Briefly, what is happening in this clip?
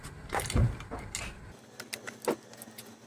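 Scattered metal clicks and clinks of a car starter motor being taken apart by hand: a socket wrench on the housing bolts, and small bolts, nuts and washers set down.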